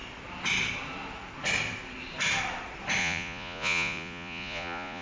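A series of sharp clicks or knocks, each ringing out briefly, repeating about once a second and stopping about three and a half seconds in.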